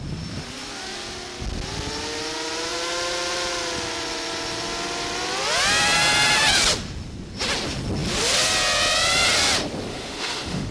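X8 FPV octocopter's eight brushless motors and propellers whining, the pitch following the throttle. A wavering hum climbs steeply about five seconds in to its loudest and cuts out briefly just after, then swells and drops away again twice.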